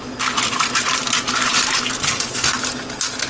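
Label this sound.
plastic bag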